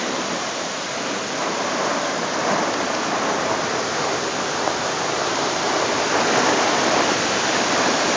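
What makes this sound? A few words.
rain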